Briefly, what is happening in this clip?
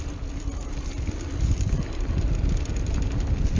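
Mountain bike ridden fast along a dirt singletrack: wind buffeting the microphone, tyres rumbling over the trail and the bike knocking and rattling over bumps.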